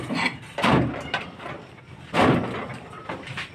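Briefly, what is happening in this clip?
Irregular knocks and clanks, with a few longer stretches of scraping, from an e-rickshaw's sheet-metal seat box and body being worked loose and lifted out by hand.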